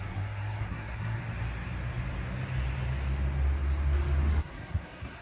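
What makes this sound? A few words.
vehicle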